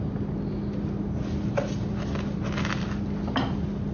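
Hands rubbing and sprinkling coarse sea salt onto a slab of raw beef, with soft gritty rustles twice in the middle. About three and a half seconds in, a single sharp metallic clink as the stainless steel pot of salt touches down on the plate on the kitchen scale. A low steady hum runs underneath.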